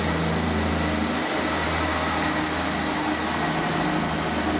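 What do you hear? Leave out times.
GWR Hitachi Class 800 train moving slowly along the platform road: a steady rumble of wheels on rails.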